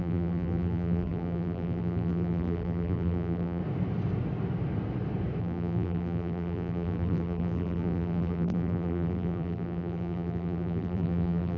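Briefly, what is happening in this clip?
Steady low drone of a moving car heard from inside the cabin.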